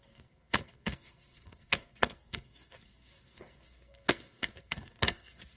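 Tarot cards being shuffled by hand off-camera: sharp, irregular clicks and snaps in two clusters, with a pause between them.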